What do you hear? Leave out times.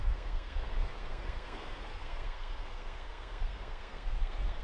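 Wind blowing across the microphone: a steady rushing noise with a gusty low rumble that rises and falls.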